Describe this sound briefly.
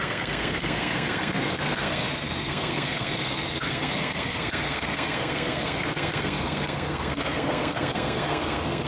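DCC-controlled model streetcars, including a Bachmann Peter Witt car, running on Rivarossi tramway track: a steady whirr from the small motors and gears, with many small irregular clicks from the wheels over rail joints and switches.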